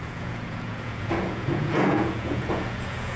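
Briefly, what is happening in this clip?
A steady low hum with a few soft knocks and bumps.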